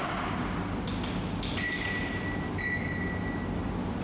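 A single sharp thump that rings on briefly in a large, echoing room, followed a couple of seconds later by a faint, steady high-pitched tone lasting about two seconds with a short break in the middle.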